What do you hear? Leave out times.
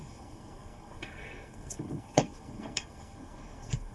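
A few metallic clinks and knocks as a motorcycle engine's one-piece crankshaft is set down into its aluminium crankcase half.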